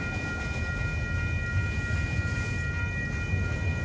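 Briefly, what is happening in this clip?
Freight train's autorack cars rolling past: a steady heavy rumble of steel wheels on rail. A grade-crossing bell rings steadily over it.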